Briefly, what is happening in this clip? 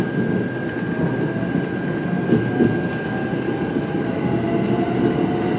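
Electric local train pulling away from a station, heard from inside the cab end. A steady rumble from the wheels runs under a motor whine that rises slowly in pitch as the train gathers speed.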